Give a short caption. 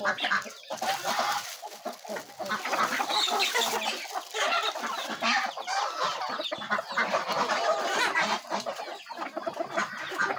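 Chickens clucking in a mixed farmyard flock of chickens, ducks and geese, the calls thick and overlapping throughout.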